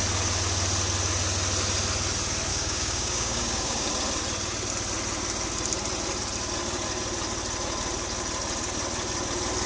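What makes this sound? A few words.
tractor engine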